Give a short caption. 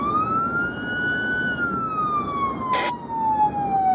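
Emergency vehicle siren in wail mode, heard from inside a moving vehicle over road noise: each cycle the pitch climbs quickly, holds briefly.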